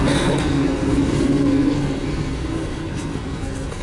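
Steady rumble of road traffic, with a brief clatter about half a second in.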